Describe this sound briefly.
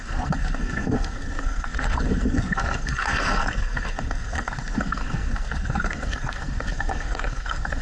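Underwater sound picked up by a camera beneath the surface.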